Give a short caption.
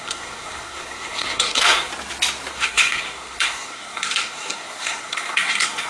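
Kittens batting a ball around a plastic ball-track toy: irregular clicks and rattles of the ball and paws on the plastic.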